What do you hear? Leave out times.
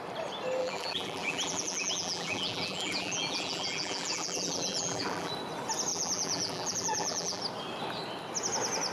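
Songbirds singing.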